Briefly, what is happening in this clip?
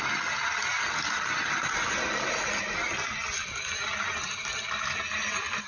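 Small RC tank chassis driving under the load of a full 2-liter water bottle.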